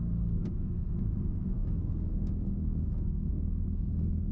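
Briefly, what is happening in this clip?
Streetported 13B two-rotor rotary engine of a Mazda RX-7 FD3S with a single turbo and straight-pipe exhaust, driving at a steady cruise.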